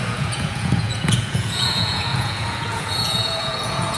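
Basketball play on a court: a ball bouncing on the floor, with a sharp knock about a second in and a few short, high squeaks, like sneakers on the hardwood.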